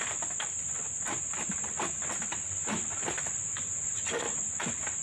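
Insects shrilling steadily in one high band, over a scatter of short cracks and rustles from a long-pole harvesting sickle (egrek) working among oil palm fronds, the loudest crack just before the end.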